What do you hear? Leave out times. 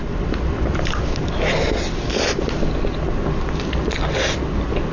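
Close-miked eating of soft cream cake: wet chewing and mouth sounds, with scattered short clicks and a few brief louder smacks, over a steady low background hum.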